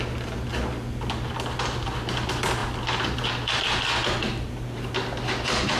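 Runs of quick, sharp clicks and taps from hands pressing and working a spoiler piece onto a car's rear body panel, densest and loudest about three and a half seconds in, with another run near the end.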